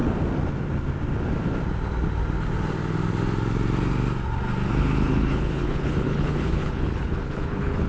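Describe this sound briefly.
Triumph parallel-twin motorcycle running on the road, heard from the bike itself, its engine note climbing in pitch several times as it accelerates through the gears.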